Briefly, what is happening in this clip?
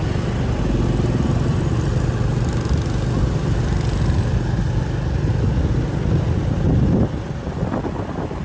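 Street traffic, mostly motorbikes and cars passing.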